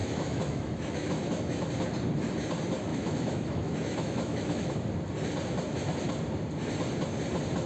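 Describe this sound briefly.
Freight train wagons rolling across a steel girder bridge: a loud, steady rumble.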